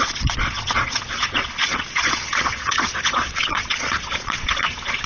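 English springer spaniel snapping and biting at the water from a garden hose: quick, irregular splashy snaps and slurps, with a few sharper, louder ones toward the middle.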